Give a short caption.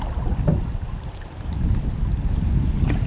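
A canoe being paddled on calm water: soft paddle strokes and drips with scattered small clicks, over a steady low rumble of wind on the microphone.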